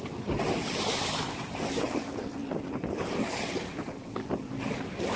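Wind buffeting the microphone over the rush and slosh of choppy ocean waves around a small open fishing boat, with an outboard motor running steadily underneath.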